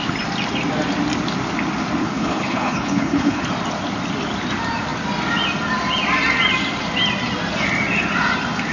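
Water trickling steadily over the stones of a small rock fountain, with a series of short bird chirps from about five seconds in.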